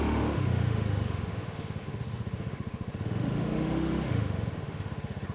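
Small motorcycle engine running at low speed as the bike rolls slowly, the throttle opened gently twice so the engine note swells and falls back.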